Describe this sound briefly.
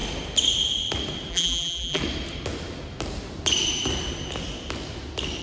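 A footbag being kicked over and over: quick, irregular soft taps of the bag off the shoes and footsteps, mixed with short high squeaks of sneakers on the court floor.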